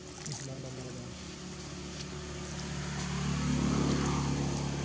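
A motor vehicle engine passing, its steady hum growing louder to a peak about four seconds in and then easing off.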